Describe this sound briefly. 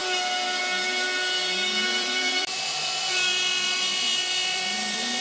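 Inventables X-Carve CNC machine routing holes in a clamped board: the DeWalt router's steady high whine and the dust extractor running together, with a lower pitch sweeping up and down again and again as the machine moves through each cut.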